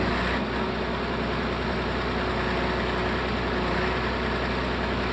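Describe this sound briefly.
1974 Poclain SC 150 hydraulic excavator's diesel engine running steadily at a raised speed.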